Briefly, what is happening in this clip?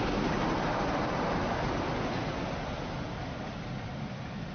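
A Class 47 diesel-electric locomotive passes close by.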